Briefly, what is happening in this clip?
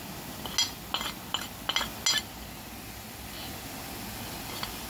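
Wooden spoon stirring a thick eggplant, herb and spice mash in a nonstick grill pan, knocking and scraping against the pan bottom.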